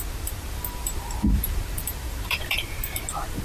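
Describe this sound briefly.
Computer mouse clicking now and then, with a few soft thumps, over a faint low hum.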